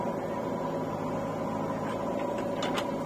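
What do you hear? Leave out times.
Diesel engines of a JCB 3DX backhoe loader and a John Deere tractor running steadily while the backhoe loads soil into the trailer, with a steady mechanical whine over the engine drone.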